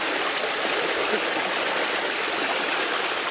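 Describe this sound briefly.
Fast, shallow stream rushing steadily through whitewater riffles, a continuous even water noise.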